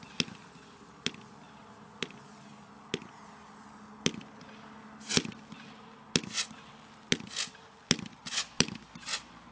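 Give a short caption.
A Motor Mouth consumer firework cake firing a string of shots.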